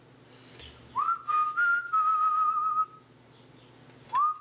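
A man whistling a tune in two phrases, one starting about a second in and another near the end. Each phrase opens with a quick upward slide, then moves between a few held notes with a slight waver.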